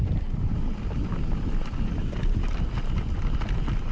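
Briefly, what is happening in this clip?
Mountain bike riding fast down a rough dirt singletrack: wind buffeting the microphone in a heavy rumble that swells and fades, with the tyres crunching over the ground and the bike rattling and knocking on the bumps.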